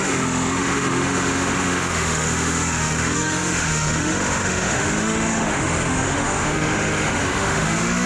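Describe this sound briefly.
Kawasaki KVF 750 Brute Force ATV's V-twin engine revving up and down over and over as the quad is ridden through mud and standing water.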